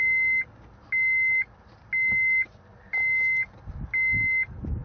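2004 Honda CR-V's dashboard warning chime beeping, one high even beep about half a second long once a second, five times before it stops, with the ignition switched on and the engine off. A few low thumps come near the end.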